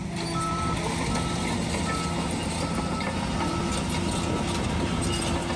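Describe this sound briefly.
Shantui DH17C3 bulldozer's diesel engine working under changing load.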